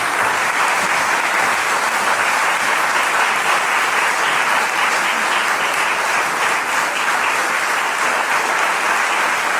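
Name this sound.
applause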